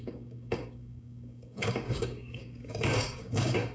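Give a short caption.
Hands tying a knot in fluorocarbon fishing line to a small torpedo snap swivel: a scattering of short rustles and ticks.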